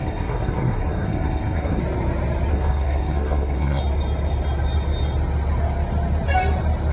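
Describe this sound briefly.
Diesel engines of large farm tractors running steadily as they drive past close by, one after another, a continuous low rumble.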